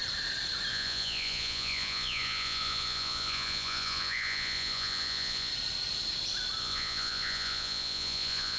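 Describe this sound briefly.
A run of loud bird calls, many in quick succession.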